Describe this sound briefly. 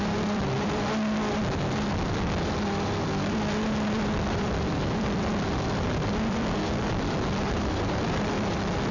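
An engine revving.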